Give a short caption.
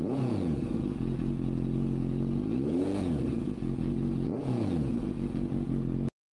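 Honda CBR650F inline-four engine running through a Danmoto Carbon GP full-system exhaust.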